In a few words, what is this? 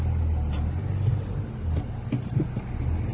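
car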